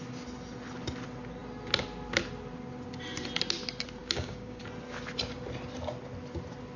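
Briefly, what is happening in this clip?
Plastic clicks and snaps from an electric kettle's handle as its cover panel is prised off and handled to reach the power switch.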